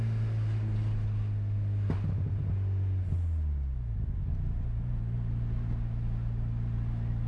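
Engine of a tuned turbocharged VW Golf (about 300 hp) heard from inside its cabin, running with a steady low drone; a little after halfway the note falls in pitch and settles lower. A short knock sounds about two seconds in.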